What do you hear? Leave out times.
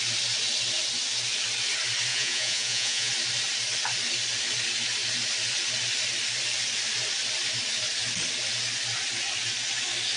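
Beef neck bones frying in hot oil in a skillet.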